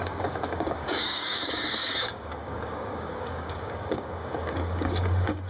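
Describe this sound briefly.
Cordless drill spinning out the cover screws of a small inverter generator in about five short bursts, with light clicks and knocks of handling the plastic cover in between.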